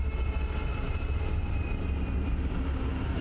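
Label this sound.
freight train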